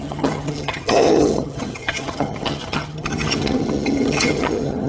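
Metal snake hook clinking and scraping against loose broken rock, with stones knocking and shifting: irregular sharp clicks and a louder scrape about a second in.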